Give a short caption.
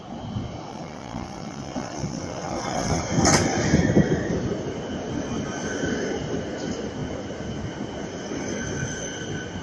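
Siemens electric multiple unit train arriving and slowing along the platform.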